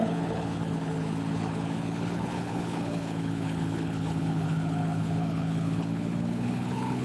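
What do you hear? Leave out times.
A Toyota 4Runner's engine running at steady revs under load as the truck crawls up a rock ledge.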